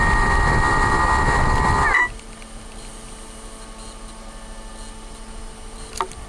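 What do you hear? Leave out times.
RC model airplane's electric motor and propeller run up briefly.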